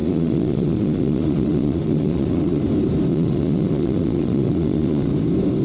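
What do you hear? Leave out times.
Steady cabin noise of a Boeing 737-700 climbing out after takeoff: the low, even drone of its CFM56-7B jet engines and the rush of air past the fuselage, heard from a window seat behind the wing.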